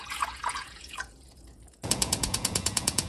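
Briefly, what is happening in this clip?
Hands tossing salted young radish greens in a stainless steel bowl, with rustling and light knocks.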